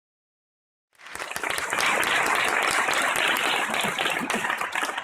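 Audience applauding: the clapping starts about a second in out of silence, is at its fullest for a few seconds, then thins out near the end.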